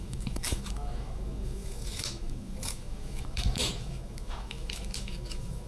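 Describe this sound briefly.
Scissors snipping through paper: a few sharp separate snips.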